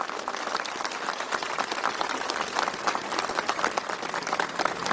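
Crowd applauding: many hands clapping steadily at an even level as the bust is unveiled.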